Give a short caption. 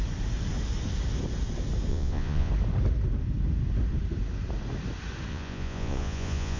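Strong wind buffeting the microphone, with breaking ocean surf underneath, one continuous rough rush with no steady tone.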